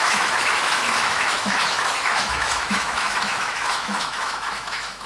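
Audience applauding in a hall: dense, steady clapping that stops fairly suddenly near the end.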